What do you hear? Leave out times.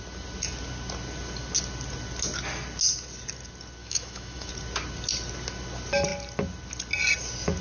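Close-up eating sounds of chewy tteokbokki rice cakes: irregular wet mouth clicks and smacks, with a few clinks of a metal spoon against a ceramic plate.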